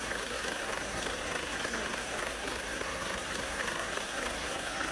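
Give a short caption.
Heavy diesel truck engine idling steadily.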